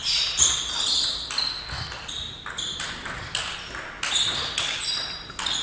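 Table tennis rally: the ball clicking off the bats and the table in a quick, irregular run of faint hits.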